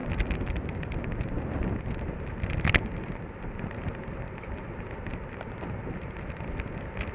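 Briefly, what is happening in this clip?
Road bike riding in a racing bunch, heard from a camera on its handlebars.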